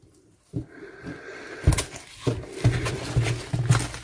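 Rustling and crinkling of a clear plastic sleeve and a stiff rolled diamond-painting canvas being slid out and unrolled on a table. It starts about a second in, with several sharper crackles.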